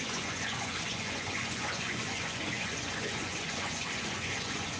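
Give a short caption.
Steady rush of running water, as the pond filter's return flow pours from a PVC pipe into the pond.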